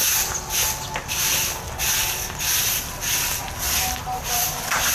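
Stick broom of coconut-leaf ribs (walis tingting) sweeping dry leaves and litter across bare dirt in brisk, scratchy strokes, about two a second, with a sharp tick about five seconds in.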